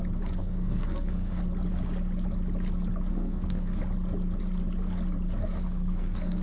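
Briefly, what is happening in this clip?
Minn Kota electric trolling motor running at a steady speed with a constant hum, water rushing along the kayak's hull.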